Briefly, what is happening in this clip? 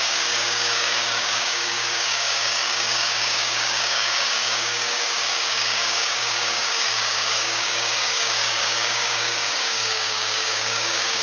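Electric angle grinder running steadily at speed while dry-polishing a marble floor with an 800-grit resin diamond polishing pad, the motor's whine wavering slightly in pitch over the hiss of the pad on stone.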